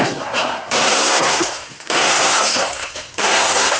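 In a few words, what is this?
breaking glass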